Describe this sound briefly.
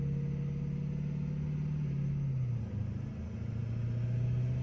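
Vehicle engine running at a steady speed, heard from inside the cab.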